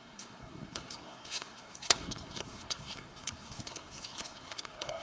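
Footsteps of a tennis player walking across a hard court, irregular light clicks, with one sharp knock about two seconds in.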